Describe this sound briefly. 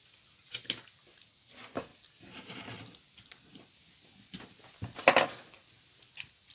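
Handling noise from reassembling a corded drill on a wooden bench: scattered clicks and knocks of its plastic housing and a screwdriver.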